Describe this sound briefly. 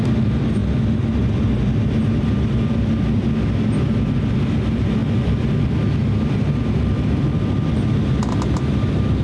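Steady cabin noise inside an Embraer E170 descending on approach: the constant rumble of its two General Electric CF34-8E turbofans and the airflow, with a thin steady whine above it.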